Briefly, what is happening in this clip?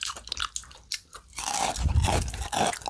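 Close-up crunching and chewing of white-chocolate-coated freeze-dried strawberry balls.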